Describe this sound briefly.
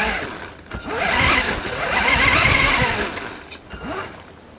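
FTX Enrage 1/10 RC buggy's motor and drivetrain, heard from a camera mounted on the car, in three bursts of driving over grass, the pitch rising and falling as the throttle is worked.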